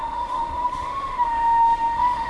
Düsseldorf, tanzhaus nrw, small stage, setup
Inside the tanzhaus nrw on the small stage. The sound of a movable, motor driven platform on the small stage while a stage set up.
soundmap nrw - social ambiences and topographic field recordings